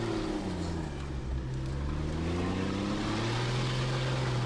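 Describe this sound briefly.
Toyota Land Cruiser 80's engine pulling at steady low revs while crawling through a boggy forest rut.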